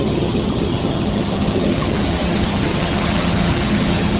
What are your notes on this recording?
In the woods, Sound of the Birds, Old-growth forest, Cicada sound, Zoom H2n MS+XY